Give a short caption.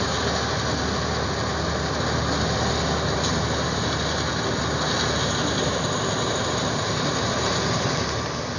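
Lotey-787 combine harvester running steadily under load, its engine and threshing drum working as it cuts and threshes the standing crop.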